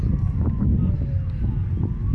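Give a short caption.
Outdoor ambience picked up by a phone's microphone: a steady low rumble of wind and traffic, with faint, drawn-out voices of a distant student choir singing.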